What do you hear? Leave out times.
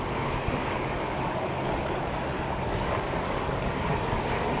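Ocean surf washing and foaming over rocky shore ledges close by, a steady rush of broken water, with wind buffeting the microphone.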